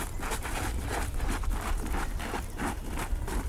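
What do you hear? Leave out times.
Two pairs of boots walking on a gravel dirt road.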